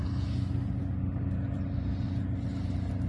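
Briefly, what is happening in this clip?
A steady low motor hum, an even drone that does not change.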